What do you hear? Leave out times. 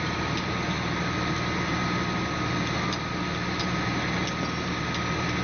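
Sumitomo hydraulic excavator's diesel engine running steadily at work, with a steady high whine over it and scattered sharp clicks.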